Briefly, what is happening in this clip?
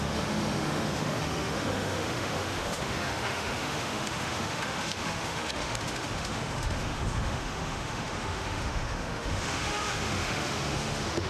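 Street traffic: vehicles running and passing.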